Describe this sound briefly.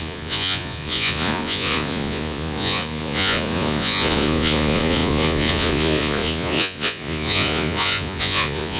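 Metal spatula scraping and knocking against a large metal wok as shrimp fried rice is stir-fried, with many sharp scrapes and clinks over the sizzle of the frying rice.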